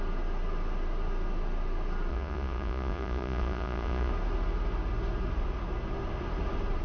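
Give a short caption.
Steady engine hum and cabin rumble heard from the upper deck of a London double-decker bus held at a red light.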